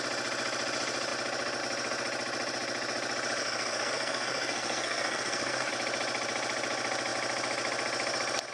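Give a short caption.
Yamaha TW200's single-cylinder four-stroke engine running steadily at low revs with a rapid, even pulse, the bike standing still.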